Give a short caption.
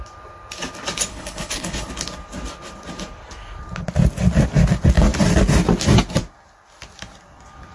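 Knife blade slitting clear plastic packing tape along a cardboard box seam: a crackling run of small ticks.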